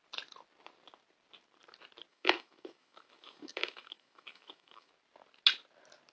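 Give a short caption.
Close-miked eating sounds: wet chewing with irregular crisp crunches and mouth clicks, from mouthfuls of saffron rice, pan kebab and fried potato tahdig eaten by hand.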